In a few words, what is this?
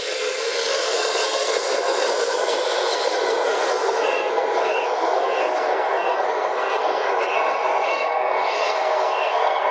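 RC truck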